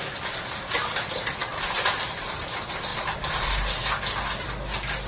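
Light, irregular clicking and rattling inside a railway carriage, with a low hum coming in about three and a half seconds in.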